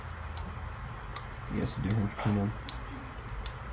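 Several isolated sharp clicks spread across a few seconds.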